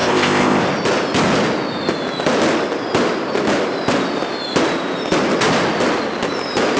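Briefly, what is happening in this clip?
Manual mascletà: firecrackers lit by hand going off in a rapid, unbroken run of sharp bangs.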